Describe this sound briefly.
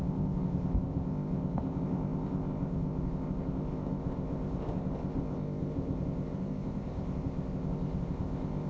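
A BMW X4 M40i's turbocharged straight-six running under steady driving, with tyre and road noise; the engine note drifts gently up and down with the throttle.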